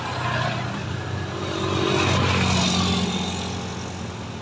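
Motor scooter engine labouring up a steep hill as the scooter passes close by, growing louder to a peak about halfway through and then fading as it climbs away.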